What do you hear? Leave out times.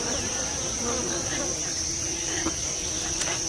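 Tropical rainforest insect chorus: a steady high-pitched drone, with short rising and falling chirps scattered through it and a few sharp clicks.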